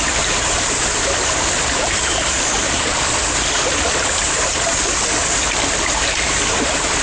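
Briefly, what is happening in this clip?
Shallow stream running over rocks: a steady rush of water with a continuous high hiss above it. A few faint clicks from handling food come through here and there.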